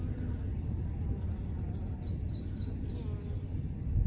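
Outdoor background noise with a steady low rumble, and a few faint high bird chirps about two to three and a half seconds in.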